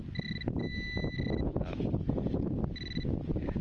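Garrett Pro-Pointer pinpointer beeping, three beeps of a steady high tone (short, long, short), alerting on metal close by as it is probed around the dug hole. Underneath is a continuous rough scraping and rustling of a gloved hand working through the soil.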